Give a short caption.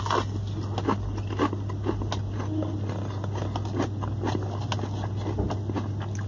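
A person biting into and chewing a beef burger with a crispy beef patty and onion rings.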